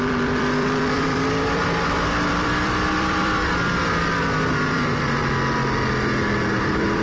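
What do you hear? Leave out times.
Race car engine heard from inside the cockpit at racing speed.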